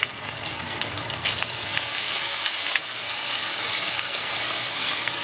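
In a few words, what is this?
frying fish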